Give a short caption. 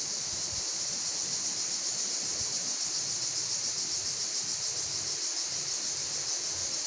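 Steady, high-pitched chirring of insects.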